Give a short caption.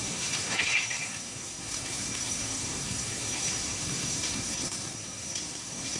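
A burning house and a fire hose stream spraying water onto it: a steady rushing noise with a low hum underneath and a few sharp cracks.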